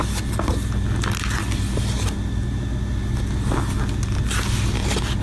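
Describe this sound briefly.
Pages of a paper rule booklet being turned by hand: a few soft rustles and flicks of paper over a faint steady low hum.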